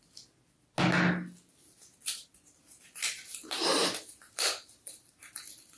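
Paper-flower layers and tools being handled on a worktable: a knock about half a second in, then several short scuffing sounds.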